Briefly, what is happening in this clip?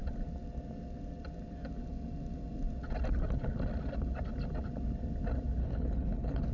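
Wheelchair rolling over tarmac, heard through a camera fixed to the chair: a steady low rumble of wheels and frame vibration with a constant hum underneath. Sharp knocks and rattles come as it goes over bumps.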